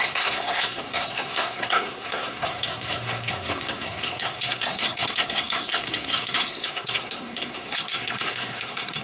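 Long steel bolts being wound by hand into an alternator's end casing: an irregular run of small metallic clicks and rattles as the threads and bolt heads knock against the housing.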